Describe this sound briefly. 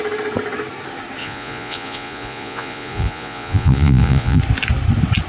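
Plastic shrink wrap and tape on a cylindrical tub being handled and cut with scissors: scattered crinkly clicks and snips.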